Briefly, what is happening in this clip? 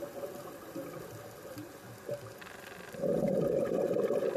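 A scuba diver breathing through a regulator underwater. Each inhalation is a thin high hiss, and each exhalation is a loud rush of bubbles.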